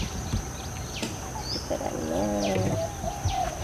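Birds chirping and calling over a steady high insect whine, with a few low thumps.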